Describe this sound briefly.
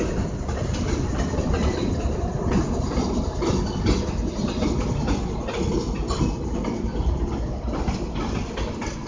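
Kansas City Southern de México freight train rolling past: gondola cars clattering over the rail joints with a steady low rumble.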